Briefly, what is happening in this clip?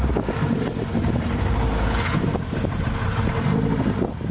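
Glass-bottom boat's motor running steadily, with wind buffeting the microphone in gusts.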